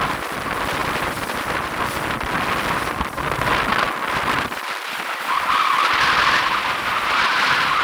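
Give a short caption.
Wind buffeting the microphone of a boat under way, over a steady rush of engine and water noise.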